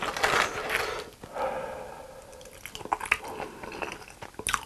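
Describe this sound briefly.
Close-miked chewing of crunchy food.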